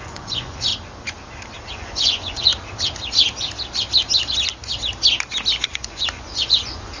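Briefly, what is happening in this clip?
Birds chirping: quick runs of short, high calls throughout.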